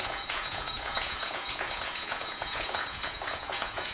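Many children's hand claps layered together in a dense, irregular patter, with metallic clinks and a high ringing from a struck steel plate.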